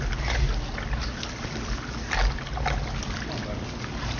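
Pool water sloshing and splashing as people wade in circles through it to stir up a whirlpool current, with a low rumble on the microphone. One sharper splash comes about two and a half seconds in.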